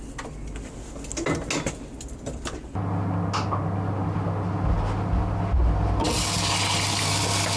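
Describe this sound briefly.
A tap runs into a bathroom sink while hands are washed under it, with splashing and a steady low hum. There are two louder rushes of water.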